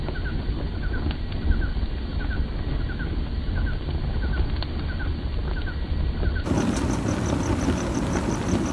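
Night insects, crickets, chirping in an even rhythm, a short double chirp about twice a second over a low steady rush, with a few faint clicks. About two-thirds of the way in the sound changes at once: a higher, faster cricket chirp of about five a second takes over and the rush grows louder.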